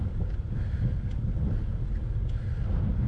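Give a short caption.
Strong wind buffeting the camera's microphone as a low, steady rumble while riding a bicycle into a headwind.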